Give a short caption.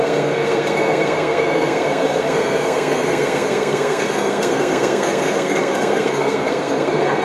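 Kirby G3 upright vacuum switched on.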